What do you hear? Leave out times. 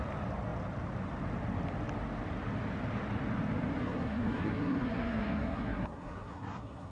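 Steady outdoor street noise coming in through an open screen door, with passing traffic.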